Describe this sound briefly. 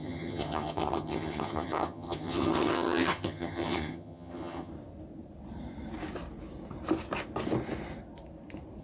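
Hands handling small parts on a tabletop.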